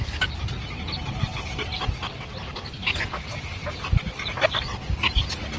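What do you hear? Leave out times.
A man panting hard from exertion during a weighted-vest squat and pull-up workout, over a steady low rumble.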